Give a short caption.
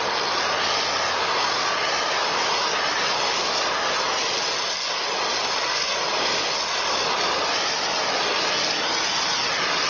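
Oxy-acetylene torch flame, turned up high, hissing steadily as it heats a cast iron part toward red for bronze brazing.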